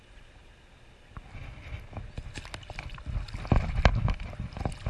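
Water splashing and sloshing with a run of irregular knocks, building from about two seconds in and loudest near the end, over a low rumble.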